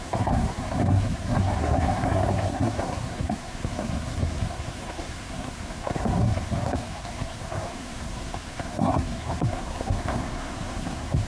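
Muffled underwater sound through a GoPro housing: a low rumble with irregular clicks and knocks as signal crayfish clamber about and scrape against the plastic mesh of a trap. The knocks come in clusters, the sharpest near the end.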